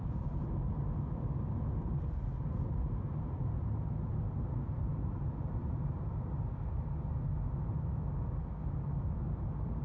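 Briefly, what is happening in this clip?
Steady in-cabin rumble of a Mercedes-Benz W211 E270 CDI cruising at motorway speed: low road and tyre noise mixed with the drone of its OM612 five-cylinder diesel engine.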